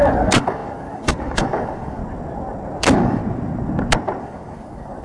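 Fireworks going off: about five sharp bangs at irregular intervals over a steady noisy background.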